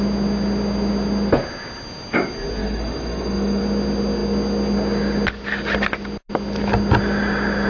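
Steady electrical hum and hiss, with a few light clicks and taps about one and a half seconds in and again twice a second later. A cluster of clicks follows later on, broken by a brief dropout where the sound cuts out completely for a moment.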